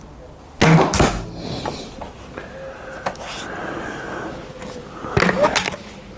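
Weihrauch HW99S .22 break-barrel spring air rifle firing about a second in: a sharp crack with a second sharp knock a moment later. Near the end comes a quick cluster of clicks and clacks as the barrel is broken open to cock the spring for the next shot.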